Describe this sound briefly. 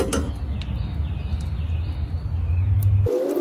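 Outdoor background with birds chirping and a steady low hum, and a few sharp clicks as a metal bracket is handled.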